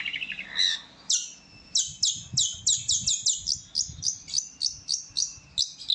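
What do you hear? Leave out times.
Long-tailed shrike (cendet) singing continuously: fast runs of repeated high chirps and trills, a mimicked medley of lovebird and Eurasian tree sparrow calls.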